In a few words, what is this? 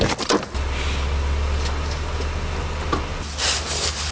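car engine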